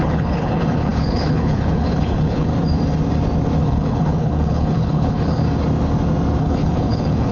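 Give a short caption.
A big hydraulic tilting truck dumper running with its platform raised: a loud, steady heavy-machinery drone.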